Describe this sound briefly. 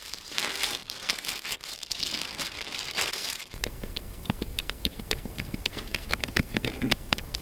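A sequence of close contact-microphone recordings of objects being handled.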